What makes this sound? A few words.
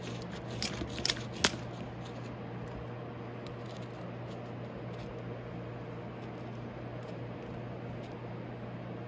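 charger clamps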